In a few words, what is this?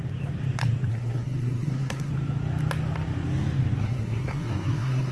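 bottle cap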